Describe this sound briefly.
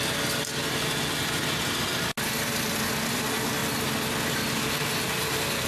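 Web-fed printing press running at speed: a steady mechanical din of rollers and paper web with a few steady hums.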